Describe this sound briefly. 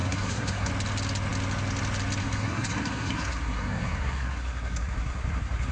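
Argo 750 HDI ATV's Kohler V-twin engine running steadily at raised revs while the drive chains turn.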